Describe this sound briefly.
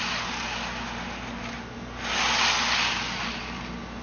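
Model railroad freight cars rolled by hand along a curved section of track, their wheels making a hissing rumble on the rails.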